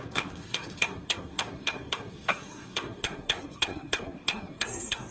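Hand hammer striking the steel shackle and hanger of a Tata truck's leaf spring in steady blows, about three a second, each with a short metallic ring, as the re-arched spring is fitted back.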